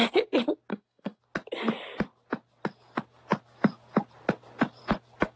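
Steady rhythmic patting on a baby's back, about three soft pats a second, with a brief voice sound near the start.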